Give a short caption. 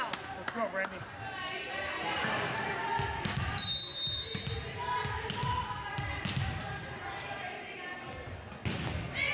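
Many voices chattering, echoing in a large gymnasium.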